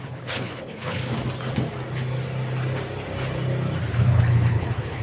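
Cardboard packing box being slid and lifted off a boxed mixing console, with scattered scrapes and rustles. Under it runs a steady low motor hum that grows louder around four seconds in.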